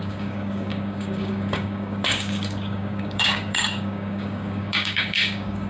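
Ice cubes dropped one after another into a drinking glass, clinking sharply against the glass seven or so times at uneven intervals, several close together near the end. A steady low hum runs underneath.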